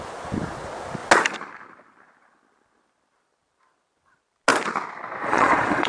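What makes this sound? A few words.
shotgun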